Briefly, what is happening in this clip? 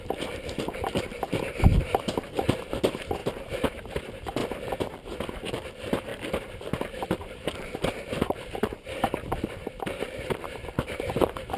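Footsteps crunching on loose stony scree and gravel at a brisk walking pace, a continuous irregular run of crunches and rock clatter.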